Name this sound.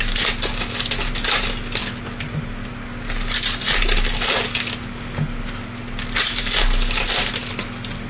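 card pack wrapper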